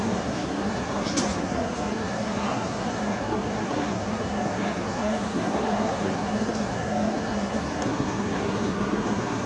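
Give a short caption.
Fire apparatus diesel engines running steadily, a constant drone with several steady tones in it.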